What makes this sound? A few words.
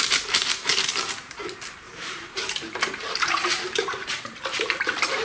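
water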